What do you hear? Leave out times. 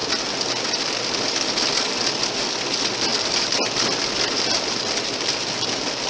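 Car tyres rolling on a gravel road.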